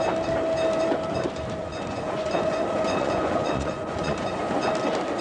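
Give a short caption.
Train hauled by the steam locomotive No. 673 "Maude" running along the line, heard from on board: clickety-clack of wheels over rail joints under a steady whine.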